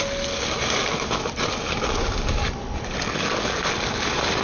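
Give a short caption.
Plastic bubble wrap crinkling and rustling as a LiPo battery pack is lifted from its box and unwrapped by hand, with scattered light ticks.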